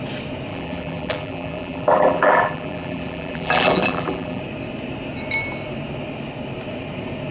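Two sharp clinks of kitchenware about one and a half seconds in, then a brief clatter as chopped carrots, broccoli and mushrooms are tipped from a bowl into a stainless steel skillet.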